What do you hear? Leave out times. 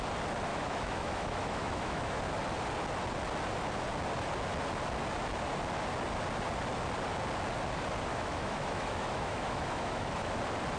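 Steady rush of airflow over a wing-mounted camera on an electric Sonex Xenos motor glider in cruise, an even roar with no distinct engine tone standing out.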